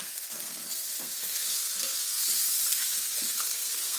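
Breaded chicken cutlets frying in butter in an electric skillet, giving a steady high sizzle. Short scraping knocks come at irregular moments as a fork moves the pieces around the pan.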